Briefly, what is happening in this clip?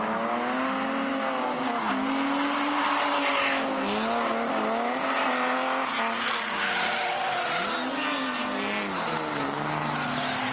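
Drift cars' engines revving hard and falling away again and again as the throttle is worked through a slide, over the hiss and squeal of spinning tyres.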